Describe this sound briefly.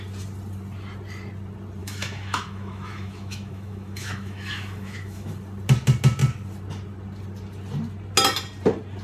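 A metal cooking utensil clinking and scraping against a stainless steel pot, with a pot lid handled, in scattered sharp clatters.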